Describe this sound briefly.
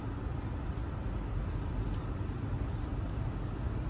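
Eight-week-old Rottweiler puppy whimpering.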